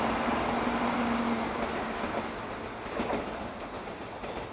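N700-series Shinkansen train running through the station at speed and pulling away: a loud rush of wheels and air with a steady low hum that stops about two seconds in, the whole sound slowly fading as the train recedes.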